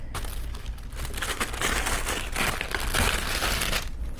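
Paper instruction booklets and their wrapping being opened and handled, rustling and crinkling, with one sharper crackle about three seconds in.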